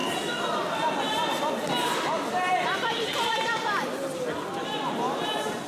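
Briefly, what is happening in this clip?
Many voices talking at once in a large sports hall.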